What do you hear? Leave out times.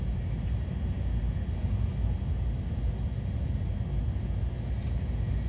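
Steady low rumble of a Shinkansen bullet train running at speed, heard inside the passenger cabin, with a faint high hiss and a few light clicks.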